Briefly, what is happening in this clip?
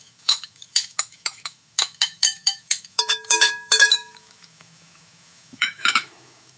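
Glass and china clinking on a table: a glass bowl, cups and spoons being handled and set down, a run of sharp clinks, some ringing briefly.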